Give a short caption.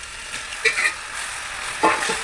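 Guinea fowl meat, onions and tomatoes sizzling in hot oil in a pot, with a metal spoon scraping and knocking against the pot a few times as it is stirred.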